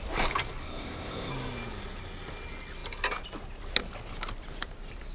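Handling noise: a few light clicks and knocks, with a stretch of rustling hiss in the middle.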